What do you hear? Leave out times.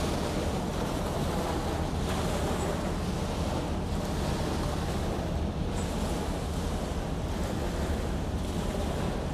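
Small river waves washing on the beach at the water's edge, with wind buffeting the microphone and a steady low hum underneath.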